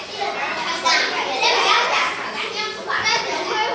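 A class of young children chattering, many voices talking over one another at once.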